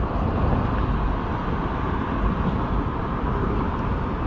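Steady outdoor background noise: a constant low rumble with a hiss above it, with no distinct events.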